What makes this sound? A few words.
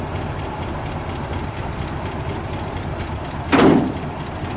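car hood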